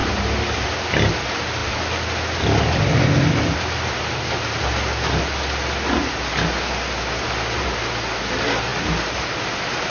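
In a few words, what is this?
pig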